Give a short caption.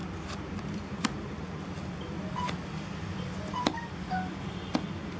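A few sharp clicks of a plastic toy knife knocking against a clear plastic tub as kinetic sand is cut, over a steady low hum.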